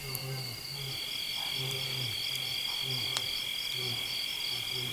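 A lion roaring, its call breaking into a run of short, low, falling grunts about three a second. Behind it is a steady high chirring of crickets and other night insects.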